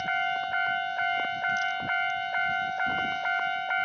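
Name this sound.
crossing bell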